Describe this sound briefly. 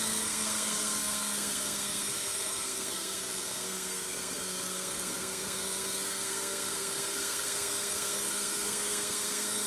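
Yamaha FZ6R's inline-four engine running steadily at cruising speed.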